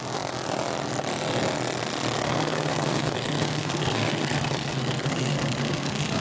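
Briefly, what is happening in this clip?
Several racing go-kart engines buzzing at high revs, swelling and fading in pitch as the karts come round.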